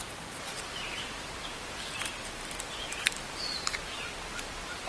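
Scissors snipping a pie-shaped wedge out of an index-card circle: a scatter of faint sharp clicks and cuts of the blades. Two brief high chirps are heard, one at the start and one about three and a half seconds in.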